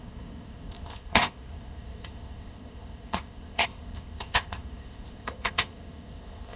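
Light clicks and taps of makeup items, a powder brush and plastic containers, being handled and set down: one sharper knock about one and a half seconds in, then a run of quicker clicks between about three and six seconds, with a last tap near the end.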